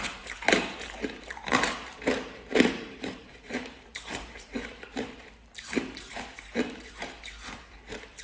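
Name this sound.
ice chewing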